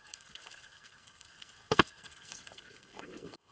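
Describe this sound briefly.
Stable fork knocking and scraping while bedding is sifted during mucking out.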